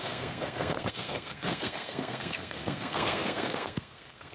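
Rustling and scraping with scattered light clicks and knocks, coming and going in uneven bursts.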